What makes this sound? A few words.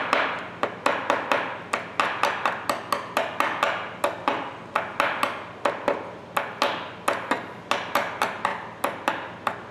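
ratchet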